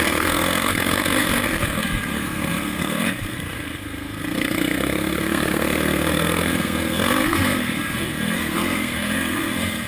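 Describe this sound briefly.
KTM 525 quad's single-cylinder four-stroke engine revving up and down with the throttle, with rattling and scraping from the machine over the bumps.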